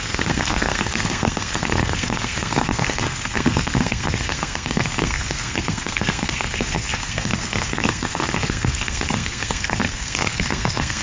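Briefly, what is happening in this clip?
Typhoon rain falling steadily, with many close raindrops ticking irregularly on the surfaces near the microphone.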